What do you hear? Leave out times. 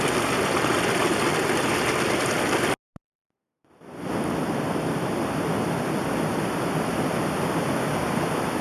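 Steady rushing water, like a fast creek or waterfall, in three stretches separated by brief silent cuts, each starting up abruptly after the gap.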